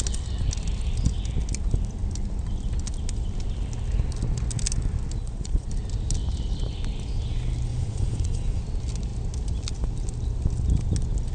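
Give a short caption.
Campfire crackling, with frequent small sharp pops and snaps over a low rumble.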